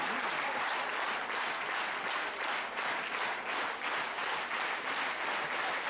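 Large crowd applauding. About a second in, the clapping falls into a steady rhythm of roughly three claps a second.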